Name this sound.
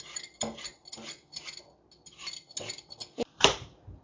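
vegetable peeler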